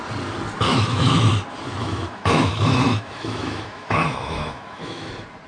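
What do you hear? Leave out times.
A man snoring heavily in his sleep, mouth open.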